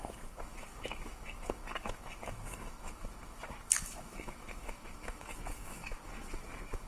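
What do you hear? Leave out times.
A person chewing and biting food close to the microphone, many small wet clicks of mouthfuls of Korean blood sausage.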